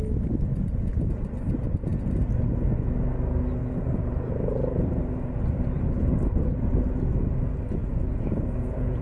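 Two Royal Navy Black Cats display helicopters flying over the water, their engines and rotors heard as a steady drone.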